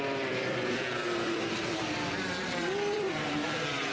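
MotoGP racing motorcycles running at high revs on the circuit. Several engine notes slide slowly down in pitch, with one short rise and fall in pitch about three seconds in.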